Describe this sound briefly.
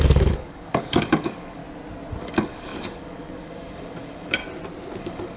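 Kitchen handling sounds.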